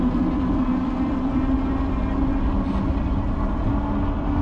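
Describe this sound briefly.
Road traffic: motor vehicles passing.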